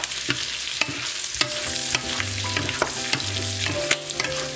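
Abalone and sliced garlic sizzling in butter and oil in a nonstick frying pan. They are stirred with wooden spatulas, with frequent sharp clicks and scrapes of wood against the pan over the steady sizzle.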